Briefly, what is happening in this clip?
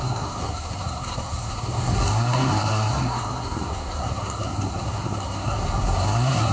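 Diesel engine of heavy earth-moving machinery working, revving up and easing off again and again.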